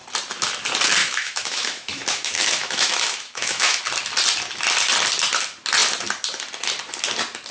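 Plastic blind-bag pouch crinkling in quick, irregular rustles as small hands work it open and pull the toy out.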